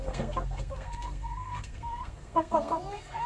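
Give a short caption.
Chickens clucking in short, repeated calls.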